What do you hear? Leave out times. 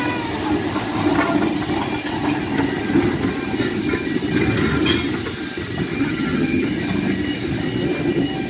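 Steam saddle-tank locomotive and its train of coaches passing close by: a steady rumble of wheels on rail.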